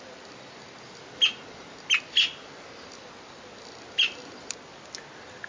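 Budgerigars giving short, sharp chirps: one, then a quick pair, then another, followed by a few fainter ticks.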